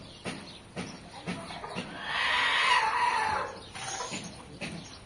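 A farm animal calls once, a single long call of about a second and a half starting about one and a half seconds in, over scattered light clicks and knocks.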